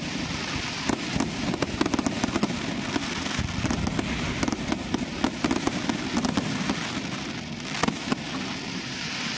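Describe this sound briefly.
Aerial fireworks shells bursting in a dense, continuous barrage of bangs and crackle.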